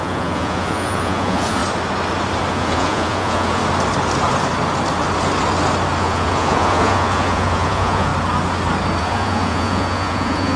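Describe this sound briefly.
Street traffic noise: cars and trams running along a city street.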